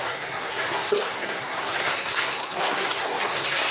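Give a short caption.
Floodwater running and splashing across a tiled floor, a steady wash with many small splashes.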